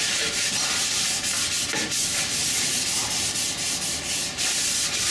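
Folded paper towel rubbed back and forth in repeated strokes over the sanded surface of a 3D-printed ABS part, with one sharp tick about one and a half seconds in.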